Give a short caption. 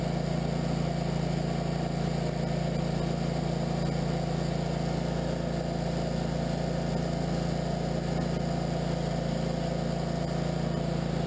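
Barreto tracked stump grinder's engine running steadily as the machine drives on its rubber tracks.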